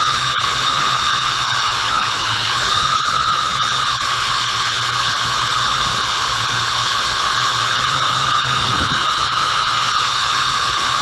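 MJX X101 quadcopter's motors and propellers whining steadily, heard up close from a camera mounted on the drone. The pitch wavers with the throttle and dips briefly about one and a half seconds in.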